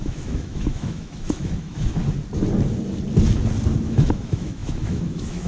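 Wind rumbling and buffeting on the microphone, with scattered short knocks.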